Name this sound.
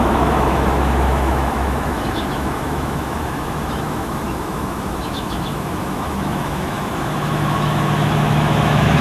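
traffic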